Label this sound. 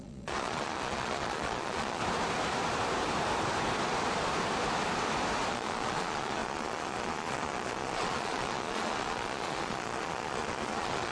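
hiss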